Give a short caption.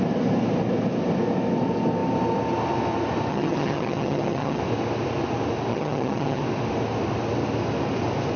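Tokyo Metro 03 series chopper-controlled subway train running, heard from inside the car: a steady, dense rumble of wheels on rail.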